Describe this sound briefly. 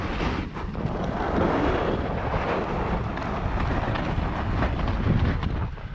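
Wind on the microphone.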